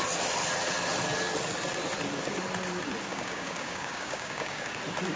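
HO-gauge model train, a red ED75 electric locomotive hauling blue passenger coaches, running past on the track. It makes a rushing rattle, loudest about the first second as the locomotive passes close, with rapid fine clicks of the wheels over the rails.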